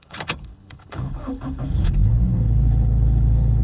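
Subaru BRZ's flat-four boxer engine being started: a few sharp clicks, then the engine turns over and catches about a second in, and it settles into a steady, raised idle around 2,000 rpm.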